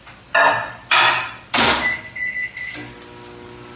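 Built-in microwave oven being loaded and started: three sharp knocks in the first two seconds as the dish goes in and the door is shut, a short beep, then the oven starts running with a steady hum.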